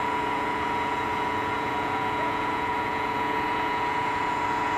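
Spartan Gladiator fire truck's diesel engine running with the Rosenbauer 115-foot T-Rex aerial ladder's hydraulics working. A steady high whine sits over the engine note during basic aerial tests.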